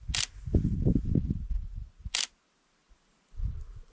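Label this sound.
clicks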